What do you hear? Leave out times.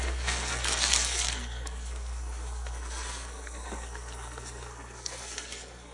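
Cooked crawfish poured from a plastic bag into a pot of sauce.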